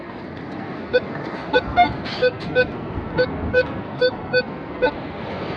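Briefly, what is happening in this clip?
Minelab Equinox metal detector sounding on a target.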